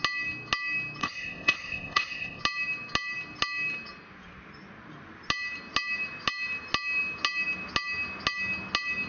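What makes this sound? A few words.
crossing bell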